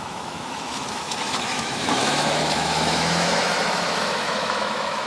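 A compact SUV driving past at low speed, its tyre noise and low engine hum swelling to a peak about halfway through, then fading as it moves away.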